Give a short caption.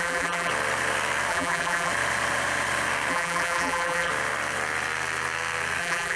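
Rotax 912iS Sport fuel-injected flat-four aircraft engine running at low rpm on the ground, propeller turning.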